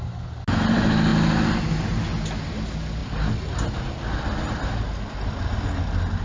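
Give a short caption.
Heavy diesel lorry engines running as show trucks drive slowly past, with a loud swell as the first one passes close.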